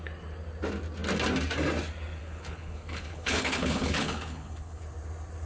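The sheet-metal front door of a Little Chief smoker being pulled off, metal scraping and rattling in two short bursts, about half a second in and again about three seconds in.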